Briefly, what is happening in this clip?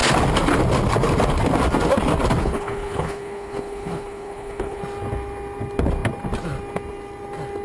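Car driving on a wet road with a steady low rumble.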